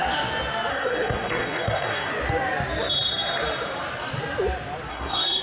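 Volleyball bounced on a hard sport-court floor: a few dull thuds about half a second apart, over the steady chatter of players and spectators in a large echoing gym.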